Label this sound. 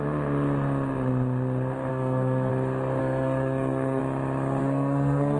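fire pump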